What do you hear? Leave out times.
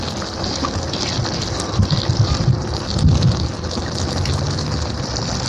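A pot of stuffed vine leaves boiling hard over an open wood fire: a steady bubbling hiss, with pops and crackles from the burning logs.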